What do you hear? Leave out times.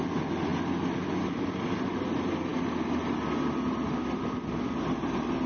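Maxxi Bimo 102 rice combine harvester's engine and threshing machinery running loudly and steadily, the engine note shifting slightly now and then.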